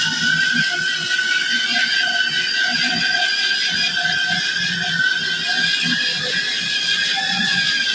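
Electric ride-on toy car's motor and plastic gearbox whining steadily as it drives, with its plastic wheels rolling with an uneven rumble over rough stone paving.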